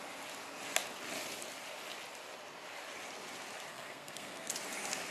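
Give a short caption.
Freeskate wheels rolling on asphalt.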